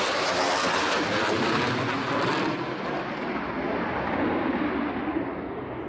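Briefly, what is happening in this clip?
F-15 Eagle fighter's twin turbofan engines as the jet passes overhead.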